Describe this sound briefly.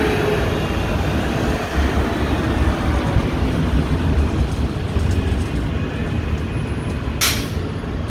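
A 2011 New Flyer C40LF CNG city bus, with a Cummins Westport ISL G natural-gas engine, pulling away from a stop.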